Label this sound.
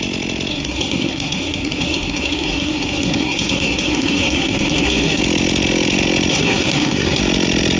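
chainsaw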